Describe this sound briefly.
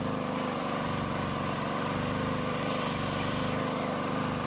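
Honda GCV160 single-cylinder engine on a pressure washer running loud and steady, without surging, after F10 fuel-cleaner additive cured its hunting idle.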